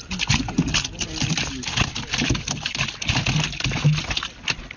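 Large red snapper flapping and thrashing on the wet floor of a boat: rapid, irregular slaps and splashes as its body and tail strike the hull and the shallow water.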